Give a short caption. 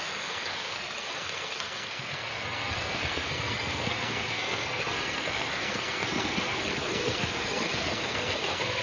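HO-scale model trains running on a layout: a steady rumble of wheels rolling on the track.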